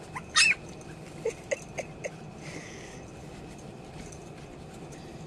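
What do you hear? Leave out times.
Young puppies crying.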